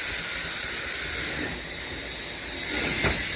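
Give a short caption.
Ol49 steam locomotive coming into the station with its passenger train, rail clicks and steam hissing.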